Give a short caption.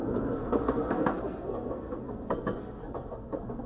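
Diesel freight train rolling past close by, heard from inside a stopped car.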